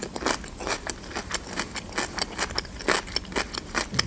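A person chewing a bite of fresh cucumber with the mouth closed: a quick, uneven run of small crunches and wet mouth clicks.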